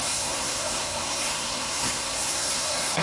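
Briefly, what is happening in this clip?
Steady hiss with a faint hum from a vertical baler's hydraulic power unit running while shredded paper is fed into the chamber by hand.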